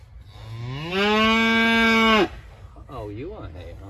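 A calf moos once: one long call that rises in pitch, holds steady for over a second, then cuts off sharply.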